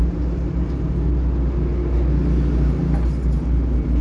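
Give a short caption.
Steady low background rumble.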